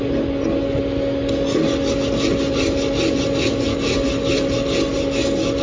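Metal hand tool scraping and scrubbing the slag off a freshly laid 6010 fillet weld on steel plate, in quick even strokes about four a second, starting about a second in. A steady low hum runs underneath.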